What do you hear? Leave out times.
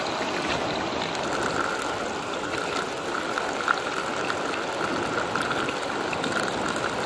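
Steady rush of a fast-flowing river.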